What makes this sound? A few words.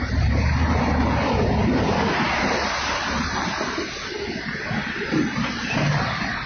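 traffic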